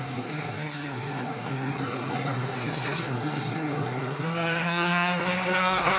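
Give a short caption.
Four-cylinder Pure 4 stock cars racing, their engines running hard at high revs.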